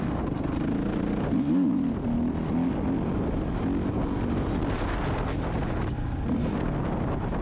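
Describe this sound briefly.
Suzuki 450 dirt bike's single-cylinder four-stroke engine running while ridden.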